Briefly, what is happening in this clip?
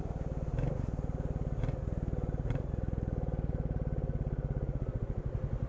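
Royal Enfield Classic 350's single-cylinder engine thumping through its exhaust while riding. Its pitch rises as it pulls and drops off several times, as at gear changes.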